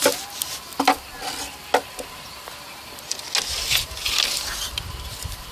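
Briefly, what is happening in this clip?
Dry bamboo stakes clacking and rattling against each other as they are handled and set in the soil: a scattered series of short, sharp knocks.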